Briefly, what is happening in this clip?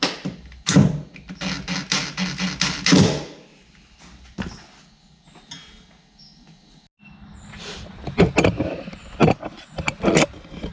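Cordless drill running in several short spells, driving screws into the boat's inside panel to fix the remote drain plug control, with sharp clicks and knocks of handling between runs.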